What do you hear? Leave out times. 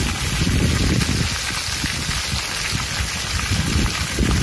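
Many jets of a ground-level plaza fountain splashing onto wet paving, a steady rain-like hiss of falling water. Irregular low rumbles come and go under it.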